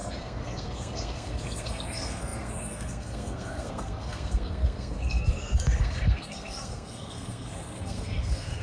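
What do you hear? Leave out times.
Several birds calling in a dawn chorus: repeated short chirps, trills and rising whistles, over a faint steady outdoor background.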